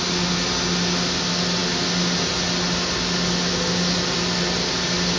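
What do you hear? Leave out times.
DMG Mori NTX 1000 mill-turn CNC lathe cutting a workpiece under flood coolant. A steady hiss of coolant spray sits over a constant low spindle hum, heard through the closed machine enclosure.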